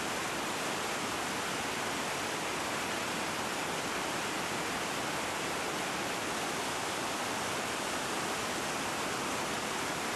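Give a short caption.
Loud, steady roar of a big whitewater rapid, heavy river water crashing through a hole and breaking waves over boulders.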